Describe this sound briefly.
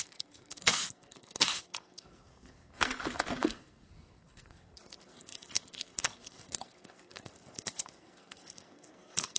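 Hands and a cordless power tool working on a 3.6L Pentastar V6's lower intake manifold and fuel rails during removal: a series of short clicks, clacks and rattles of plastic and metal parts.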